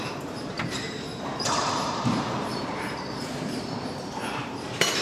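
Racquetball rally: several sharp hits of the ball off racquets and the court walls, echoing in the enclosed court, with the loudest hit about four and a half seconds in, over a steady background rumble.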